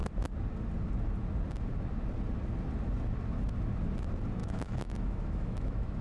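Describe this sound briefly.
Car engine and road noise inside the cabin while driving steadily, a continuous low drone, with a few brief knocks.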